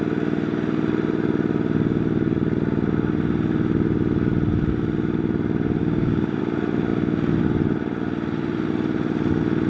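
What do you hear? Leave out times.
Two-wheel walking tractor's single-cylinder diesel engine running steadily under load, straining to drag a loaded rice trailer through deep, sticky mud.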